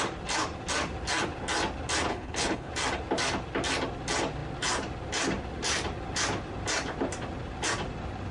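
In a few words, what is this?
ratchet wrench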